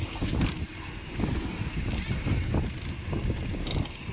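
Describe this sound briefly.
YT Capra enduro mountain bike rolling down a dirt trail: Schwalbe Nobby Nic knobby tyres on dirt and leaves, with the bike rattling and knocking over bumps. Wind buffets the microphone.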